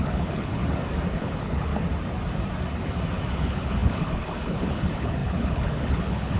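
Waves breaking on a rocky shore, a steady wash of surf noise with a strong low rumble.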